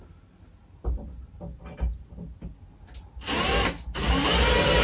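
Power drill with a Torx bit driving a screw through a metal shelf bracket into the wall, the motor whining in two runs from about three and a half seconds in, with a short break between, after a few light handling knocks. The screw bites into a wood stud.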